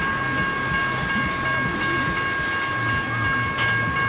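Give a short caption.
Railroad crossing warning bell ringing steadily while the tail of a CSX train rolls away over the rails.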